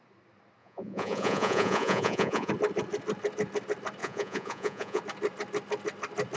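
Electric sewing machine starting about half a second in and stitching steadily through a paper bookmark: a rapid, even clatter of needle strokes that stops at the end.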